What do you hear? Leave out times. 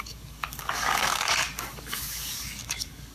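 A picture book's page being turned by hand.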